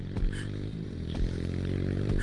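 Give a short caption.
Motorcycle engine running as it approaches, growing steadily louder.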